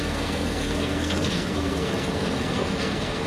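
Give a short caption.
Skid steer running under load with a Jenkins 60-inch hydraulic brush mower spinning, cutting through tall weeds and brush. The sound is a steady, dense machine noise with a constant hum.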